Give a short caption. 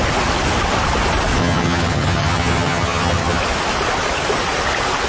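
Steady hiss of rain during a thunderstorm.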